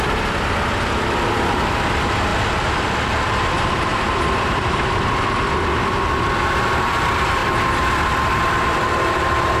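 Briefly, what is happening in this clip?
Sodi rental kart's four-stroke engine heard onboard at racing speed.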